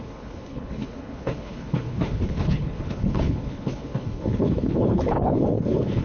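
Passenger train coach running along the track, heard from aboard: a steady low rumble with irregular clicks and knocks from the wheels over the rails. It grows louder about halfway through.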